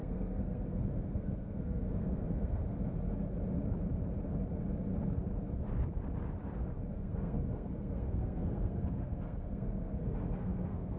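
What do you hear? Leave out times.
Heavy, steady wind rush buffeting a camera microphone at downhill speed.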